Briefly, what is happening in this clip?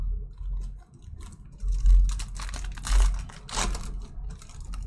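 Foil trading-card pack wrappers being torn open and crinkled by hand, a dense run of irregular sharp crackles and rips, with some low thumps from handling on the table.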